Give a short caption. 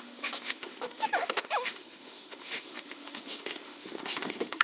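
Metal clinks, scrapes and rustling as a replacement alternator is worked by hand up into its mounting among the engine brackets.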